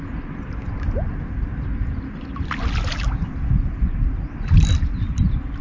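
Kayak on the river: water splashing against the boat about two and a half seconds in and a sharp knock on the hull, the loudest sound, about four and a half seconds in, over a steady low rumble.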